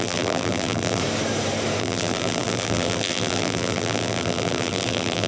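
Steady machinery drone with a constant low hum, with a few faint scrapes or clicks through it.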